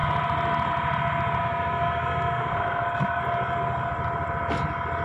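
Small boat engine running steadily as a wooden longboat moves along the river: an even, rapid low drone with a steady whine above it.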